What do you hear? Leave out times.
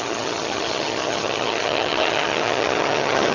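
Double-headed steam locomotives hauling a train approach, their working sound growing steadily louder.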